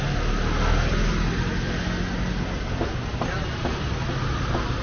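Low, steady engine rumble of a motor vehicle close by, swelling about a second in, over general street noise.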